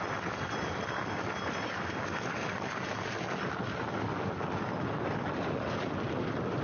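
Ox-drawn flatbed cart on rubber tyres rolling along a dirt road: a steady noise of the cart moving, mixed with wind buffeting the microphone, a little louder in the second half.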